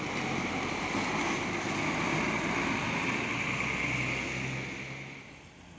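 A coach bus passing close by at low speed, its diesel engine running and its tyres rolling through wet mud and puddles. The sound fades away about five seconds in as the bus moves off.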